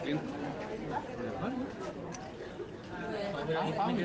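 Indistinct chatter of several people talking at once in a room, with a nearer voice growing louder near the end.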